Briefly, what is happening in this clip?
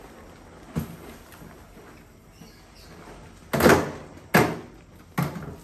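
A wire-mesh lid knocking and rattling against a plastic bucket as it is handled and lifted off, about six sharp knocks.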